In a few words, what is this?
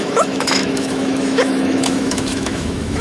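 metal clanks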